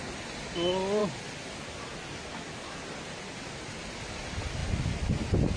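Wind blowing across the phone's microphone: a steady rushing hiss, with gusts buffeting the mic in low rumbles near the end. A short voiced sound from the man comes about a second in.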